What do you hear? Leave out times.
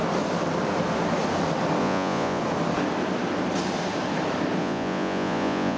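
Loud, steady din of factory machinery running in a hide-processing hall.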